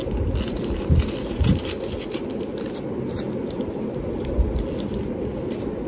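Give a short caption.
Small plastic bags of jewelry findings crinkling and rustling as they are handled and sorted, with scattered light clicks and a few low knocks, over a steady low hum.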